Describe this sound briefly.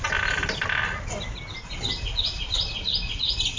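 Hens clucking now and then: a few separate calls.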